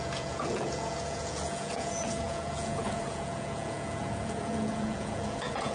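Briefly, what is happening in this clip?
Steady hum of an induction cooktop with a faint steady whine, broken by scattered clinks and knocks of a spoon and spatula against a nonstick wok and dishes.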